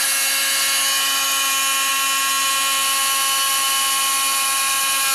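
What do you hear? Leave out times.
Proxxon MF 70 mini milling machine running under CNC control.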